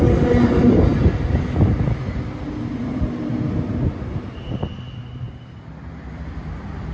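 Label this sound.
freight train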